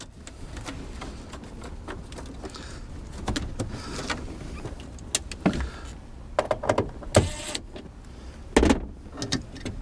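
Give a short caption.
Irregular clunks, knocks and rattles of the metal top cover of a Ford Escape Hybrid's traction battery pack being tugged and worked by hand, binding and not lifting free while bolts still hold it. A low steady rumble runs underneath.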